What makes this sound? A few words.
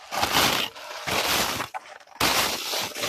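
footsteps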